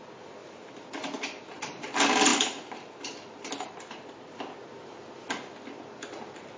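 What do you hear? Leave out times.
Handling noises from the metal stand and clamp knob of a PDT LED light panel as it is positioned and tightened by hand: scattered clicks and knocks.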